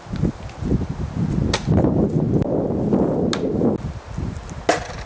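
Thrown blades striking wood: four sharp thwacks a second or two apart, the last the loudest, with a rustling stretch in the middle.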